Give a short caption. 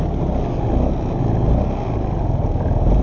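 ATV engine running under load while the machine is ridden over rough, rutted ground, the revs rising and falling with the throttle, with occasional scrapes and rattles.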